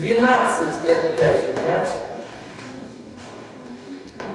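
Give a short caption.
Chalk tapping and scraping on a blackboard as digits and multiplication dots are written, with short sharp taps between stretches of a man's speech.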